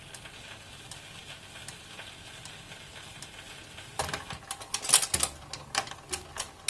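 Record changer of a 1955 Regentone AGR79 radiogram: the stylus ticks faintly once per turn in the run-out groove at the end of a record. About four seconds in, the autochanger mechanism clatters in a run of sharp clicks as the pickup arm swings clear of the record.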